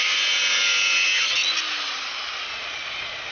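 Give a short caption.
Angle grinder with a cut-off disc cutting through steel tubing: a loud grinding hiss over the motor's steady whine.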